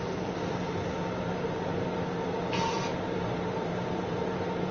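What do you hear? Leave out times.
Interior noise of a Bombardier M7 electric railcar, heard inside its restroom.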